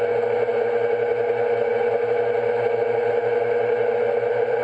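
Quadcopter drone's electric motors and propellers whirring steadily at cruise, heard close up from the drone's own onboard camera, with a strong steady hum.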